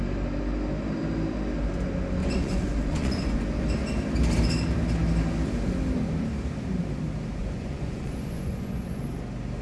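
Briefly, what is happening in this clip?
Alexander Dennis Enviro200 single-deck bus heard from inside the passenger saloon while driving.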